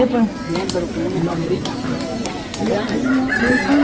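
A rooster crowing near the start, over the chatter of a crowd of children and adults.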